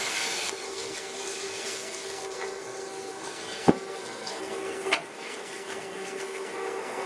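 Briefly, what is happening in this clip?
Batter-coated garlic chives for a Korean chive pancake sizzling in hot oil in a frying pan.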